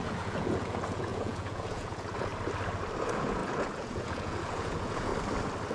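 Sea surf washing steadily against a rocky shore, with wind rumbling on the microphone.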